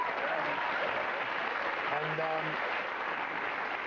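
Studio audience applauding and laughing, with a voice heard briefly about halfway through.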